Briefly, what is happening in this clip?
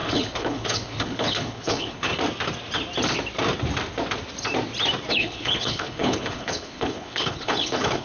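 Birds calling: many short, low, repeated calls with a few higher chirps.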